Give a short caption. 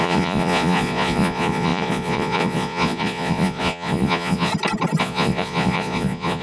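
A CPM 15V knife blade on a weighted, hand-lever rope-cutting test rig, slicing through rope in fast, repeated strokes that give a dense, rhythmic rasping clatter.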